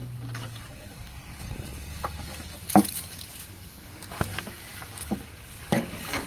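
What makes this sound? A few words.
knocks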